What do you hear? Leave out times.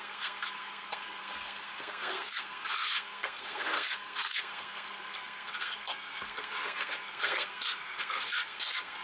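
Steel trowel scraping thin-set mortar onto cement board, in short, irregular strokes with pauses between them.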